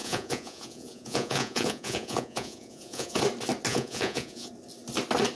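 A deck of tarot cards being shuffled by hand in an overhand shuffle: quick runs of crisp card clicks with short pauses between runs.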